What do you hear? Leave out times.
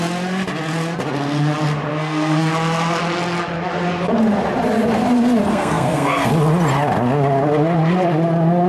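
Rally car engine revving hard through the stage, its pitch climbing and dropping again and again with gear changes and lifts off the throttle.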